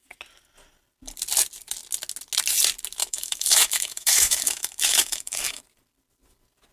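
Pokémon trading-card booster pack's foil wrapper torn open by hand: a series of sharp rips and crinkling crackles lasting about four seconds.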